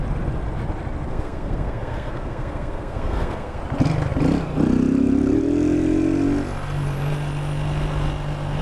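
Motorcycle engine running while being ridden, with rough wind noise on the microphone; about four and a half seconds in the engine revs up in a rising pitch, then settles into a steady drone.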